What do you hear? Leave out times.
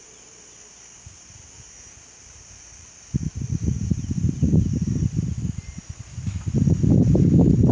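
Insects chirring steadily, a high thin drone over faint outdoor hiss.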